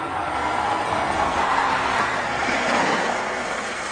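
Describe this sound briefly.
NJ Transit train hauled by an ALP-46A electric locomotive with Comet passenger cars, approaching at speed with a steady high tone.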